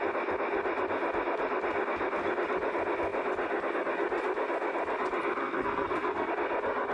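G-scale model train running along brass track, heard up close: a steady whirring rumble of gear motor and wheels with a fast, even flutter.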